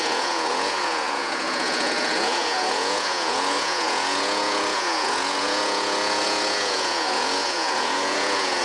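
Homelite ZR two-stroke gas leaf blower running, its engine speed rising and falling over and over as the throttle is worked.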